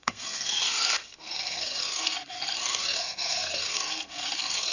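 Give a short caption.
A guillotine blade being ground across a wet 3000-grit whetstone.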